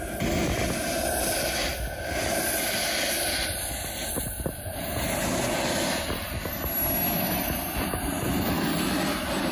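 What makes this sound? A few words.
jet turbine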